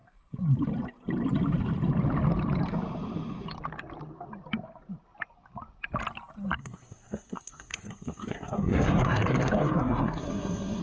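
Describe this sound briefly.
A scuba diver breathing through a regulator underwater.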